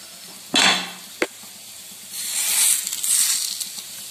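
Semolina-coated Indian mackerel going into hot oil in a pan: a loud burst of sizzling about a second in that quickly dies down, a single sharp click, then a second, softer stretch of sizzling.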